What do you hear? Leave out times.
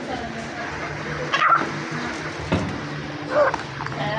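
Young partridges (Irani teetar) giving short, sharp calls, four in all.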